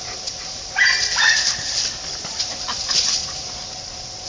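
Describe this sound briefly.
Two dogs play-wrestling in dry fallen leaves, with the leaves rustling and crackling under their feet throughout.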